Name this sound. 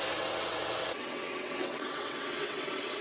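drill press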